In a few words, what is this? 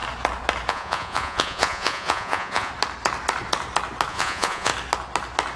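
hand clapping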